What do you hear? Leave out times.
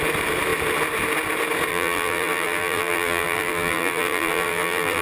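Parallax ELEV-8 quadcopter's electric motors and propellers whirring steadily, heard close up from a camera mounted on the craft as it descends.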